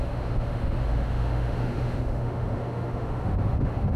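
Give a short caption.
Trane outdoor air-conditioning condensing unit running: a steady hum of the compressor and condenser fan. Gusts of wind buffet the microphone several times.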